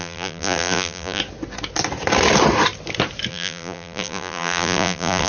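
Packing tape on a cardboard shipping box being slit with a knife and pulled at, scraping and rustling in several short, irregular bursts.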